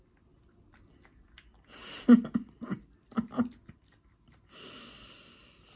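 Cat chewing food noisily, with a cluster of loud smacking bites about one and a half seconds in and a short breathy noise near the end.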